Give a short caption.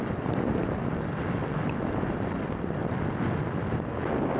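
Wind rushing and buffeting over the microphone of a camera on a motorcycle moving at road speed, a steady roar with a few sharp ticks.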